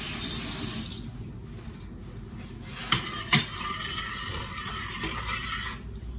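A metal spoon clinking twice against a stainless-steel pot, then scraping and stirring inside it. There is about a second of hiss at the start.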